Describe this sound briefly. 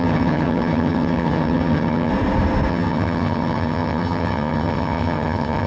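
ČD Class 754 'Goggle' diesel locomotive pulling a passenger train away, its engine drone holding a steady pitch with the rumble of the coaches. The sound fades steadily as the train draws off into the distance.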